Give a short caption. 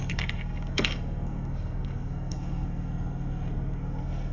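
Scattered small clicks and taps of hands working the plastic parts and wire connectors of a gel blaster as its cables are pulled and its circuit board is freed, over a steady low hum.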